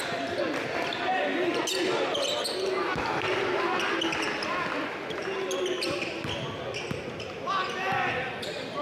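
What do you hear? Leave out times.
A basketball bouncing on a hardwood gym floor, with sharp knocks scattered through, over a continuous mix of crowd and player voices that echo in a large gymnasium.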